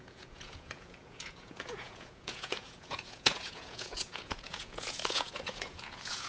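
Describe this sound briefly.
Hands fitting C batteries into a toy blaster's plastic battery tray and handling the battery packaging: irregular clicks, taps and plastic crinkling.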